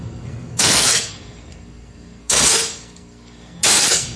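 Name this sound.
gas release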